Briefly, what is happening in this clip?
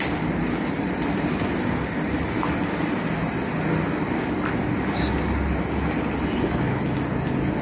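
Sugar syrup boiling rapidly around rasgullas in a pan: a steady bubbling hiss.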